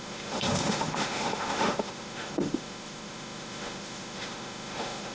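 Handling noise as a fabric-wrapped cardboard box is lifted off a meter: light rustling and scattered knocks, with one sharp click a little under two and a half seconds in.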